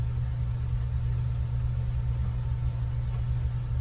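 A steady low hum with a faint hiss underneath: constant background noise of the recording, with no distinct event.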